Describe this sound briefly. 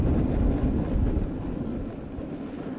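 Wind buffeting the microphone during a fast downhill ski run, mixed with skis scraping over packed, groomed snow.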